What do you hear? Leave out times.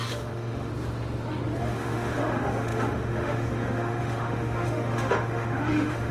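Restaurant dining-room sound: a steady low hum under the faint murmur of other diners' conversation, with an occasional light clink of cutlery on a metal plate.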